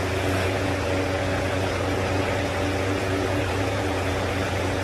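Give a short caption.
Shinic 9-inch electric fan's motor humming steadily, a low hum with several fainter higher tones above it. The fan has no start capacitor, so from cold its motor is slow to come up to speed, taking about two minutes.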